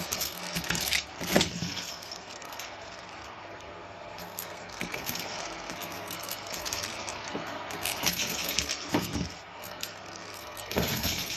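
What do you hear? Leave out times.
Vacuum cleaner running steadily through a bare metal wand, with crunching and rattling as small hard debris is sucked up and clatters through the tube.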